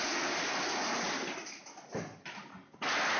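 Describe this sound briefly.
Excavator demolishing a sheet-metal drive-in canopy: a continuous, very loud noise of metal panels being torn and crumpled.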